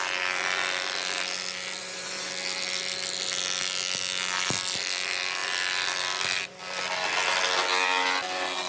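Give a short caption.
Thickness planer running while boards are fed through, its cutter head chipping the wood; the cut swells and eases as boards enter and leave the machine.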